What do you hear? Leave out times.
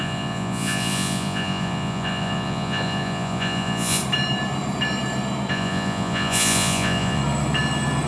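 Union Pacific coal train pulling out behind its lead diesel locomotives, an SD70 and an SD90, the engines growing steadily louder as they approach and pass.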